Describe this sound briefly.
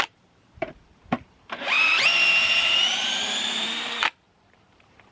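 Cordless DeWalt drill/driver working screws in a wooden plank through a magnetic quick-change bit holder: about six separate runs of motor whine, each rising in pitch as the motor speeds up. Short clicks and taps come in the gaps between runs.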